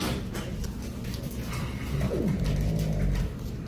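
Medical tape and an IV line being handled and pressed onto the back of a hand: a sharp click near the start, then several lighter clicks and crinkles. A little after two seconds, a short low sound falls in pitch and holds for about a second.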